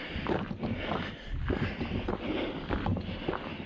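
Footsteps on a gravel track at a steady walking pace.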